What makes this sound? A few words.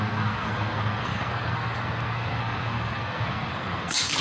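air rifle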